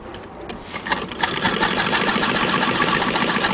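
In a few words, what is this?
sewing machine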